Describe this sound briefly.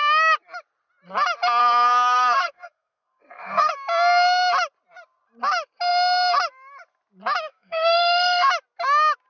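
Canada geese honking.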